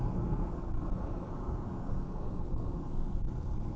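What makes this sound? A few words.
car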